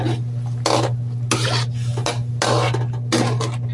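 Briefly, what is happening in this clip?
Metal spoon scraping and clinking against a wok while stirring a thin sauce.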